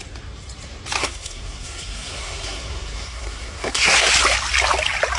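Water splashing and sloshing: a brief splash about a second in, then a longer, louder bout of splashing about three and a half seconds in, over a steady low rumble.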